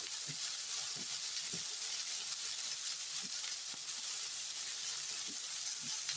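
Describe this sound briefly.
Shrimp and chilies sizzling in oil in a nonstick frying pan, a steady high hiss. A wooden spatula scrapes and taps the pan in scattered clicks as the food is stirred and turned.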